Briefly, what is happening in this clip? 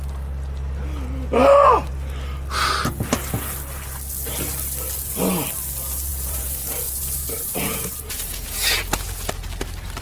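Outdoor shower water spraying and splashing on a man rinsing shampoo from his head and body, with several short vocal exclamations from him.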